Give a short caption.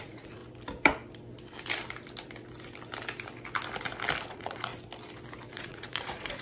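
Clear plastic packaging of a ham steak crinkling and tearing as it is opened by hand and the ham is pulled out, in short irregular crackles.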